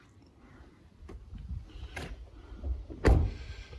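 A Land Rover Freelander 2 door being shut: a single heavy thud about three seconds in, after a second or so of low handling rumble and a few light clicks.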